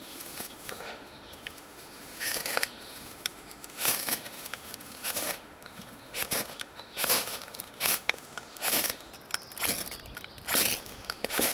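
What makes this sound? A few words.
ferro rod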